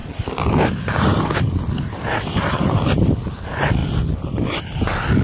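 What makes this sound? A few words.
ice skates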